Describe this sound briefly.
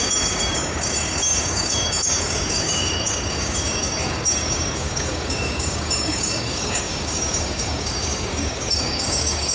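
Cowbells clanking irregularly.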